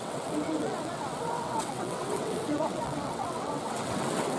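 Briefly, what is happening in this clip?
A polar bear splashing into and swimming in its pool.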